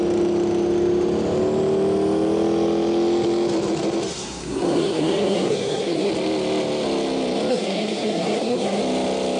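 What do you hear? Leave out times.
Turbocharged diesel engine of a Chevrolet Silverado pulling truck running at full throttle, hauling a weight-transfer sled.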